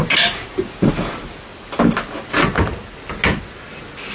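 A 3D-printed ABS plastic part being handled and set down on a desk: about five separate hard clacks and knocks, the loudest just after the start.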